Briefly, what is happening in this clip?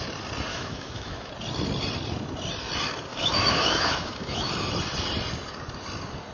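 Redcat Blackout XTE RC monster truck driving across grass: the electric drivetrain's whirring and gear noise mixed with tyre rustle.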